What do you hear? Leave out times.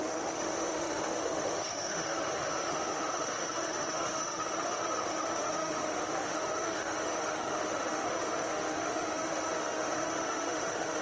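Vertical milling machine running, with a spiral end mill cutting a clamped metal part in a steady grind, a constant high whine and the hiss of a coolant spray on the cutter.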